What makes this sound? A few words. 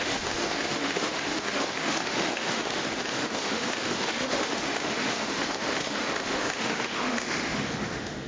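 applause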